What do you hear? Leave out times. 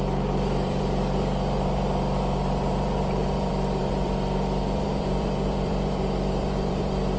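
Velcro punching and cutting machine working.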